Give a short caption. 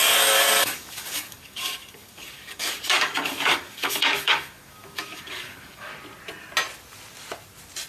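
Table saw running and ripping a thin wooden strip, fed through the blade by a power feeder.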